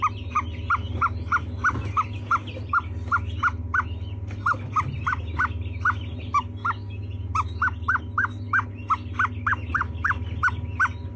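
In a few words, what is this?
ostrich chick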